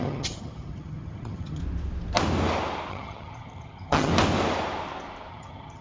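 Pistol shots on an indoor range, each crack trailing off in a long echo. A sharp crack at the start and a thinner one just after, then two loud shots about two seconds apart, over a steady low hum.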